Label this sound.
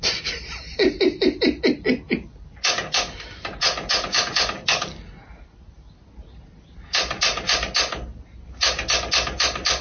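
pilot igniter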